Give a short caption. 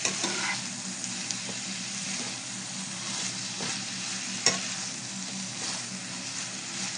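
Shredded cabbage and carrots sizzling in a frying pan as they are stir-fried with a slotted metal spatula.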